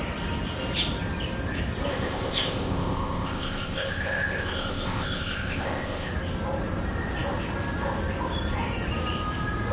in the Park, Birds and insects
Zoom H2n MS+XY
Hualien County, Taiwan, August 2014